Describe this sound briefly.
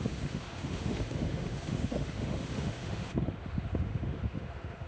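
Wind buffeting a microphone carried on a moving folding bicycle, an irregular gusting rumble over the hum of tyres on an asphalt path.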